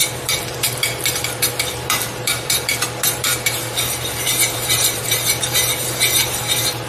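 A utensil clinking and scraping against a stainless steel pan as melting butter is stirred, in quick irregular taps that stop near the end.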